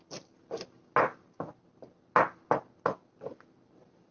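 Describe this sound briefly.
Utensil stirring and scraping through thick semolina kesari in a nonstick frying pan.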